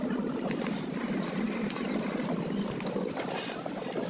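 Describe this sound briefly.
Scattered scrapes and taps of a metal rod against wet sand-cement plaster as a groove is cut into a wall, over steady outdoor background noise.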